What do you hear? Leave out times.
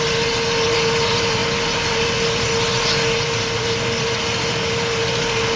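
Mil Mi-24V helicopter's two turboshaft engines and rotor running steadily on the ground before lift-off: a constant whine over a loud, even rushing noise.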